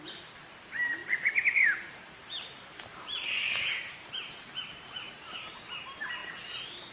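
Wild forest birds calling: a loud, quick run of rising chirps about half a second in, then a string of short repeated notes, about two or three a second, with a brief harsh, noisy call near the middle.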